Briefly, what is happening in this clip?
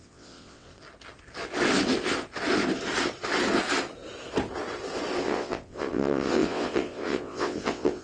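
Wet, foamy squishing and crackling of a green scouring sponge being kneaded and squeezed by hand through soaked, mushy soap and lather, in repeated bursts with short pauses.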